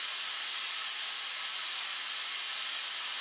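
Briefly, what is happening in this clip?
Atlas Copco ZR75VSD two-stage oil-free rotary screw air compressor running: a steady, even hiss with most of its energy high up, with no pauses or changes.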